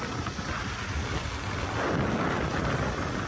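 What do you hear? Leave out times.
Wind buffeting the microphone of a phone held out on a moving motorcycle: a loud, low rumbling rush that swells and eases in gusts, with the motorcycle's running and road noise underneath.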